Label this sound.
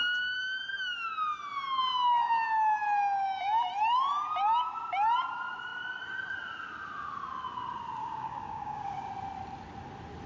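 police siren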